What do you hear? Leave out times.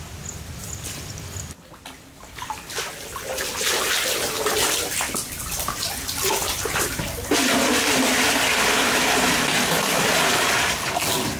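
Water splashing as a plastic pot is dipped into well water.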